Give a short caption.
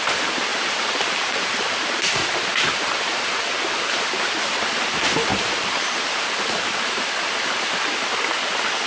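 Steady rush of running water, with scattered sharp snaps and crackles from sticks and dry leaves being handled on the forest floor.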